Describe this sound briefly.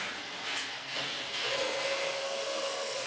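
Toilet paper rewinder line running, a steady machine noise.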